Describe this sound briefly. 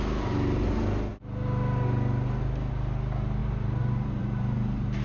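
Small engine of a motorized concrete buggy running steadily as it dumps its load.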